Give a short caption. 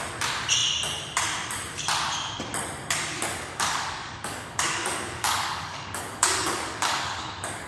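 Table tennis rally.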